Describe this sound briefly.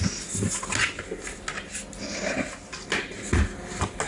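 Scattered small clicks, taps and rustles of hands handling a laptop and tools on a workbench.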